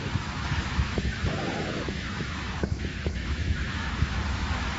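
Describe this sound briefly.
Wind buffeting the microphone as a steady low noise, with scattered light taps of footsteps on the pier walkway.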